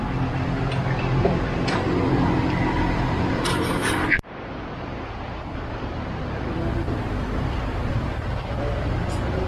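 Steady workshop background hum with a few light clinks. It cuts off suddenly about halfway and gives way to a quieter, duller hum.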